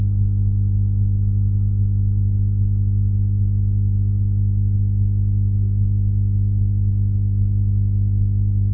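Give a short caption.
Steady low electrical hum with a ladder of even overtones, unchanging in pitch and level throughout.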